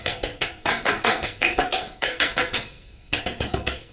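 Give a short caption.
Bare hands patting and slapping aftershave onto freshly shaved cheeks and neck.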